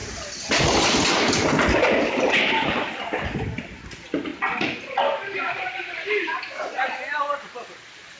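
Storm wind and rain: a loud rush of noise starting about half a second in and lasting about two seconds, then easing off.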